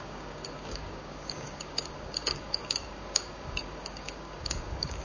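Irregular light metallic clicks and clinks of hand tools and small parts being handled on an engine under repair, over a faint steady hum.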